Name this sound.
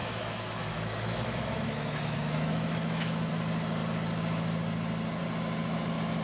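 crane truck engine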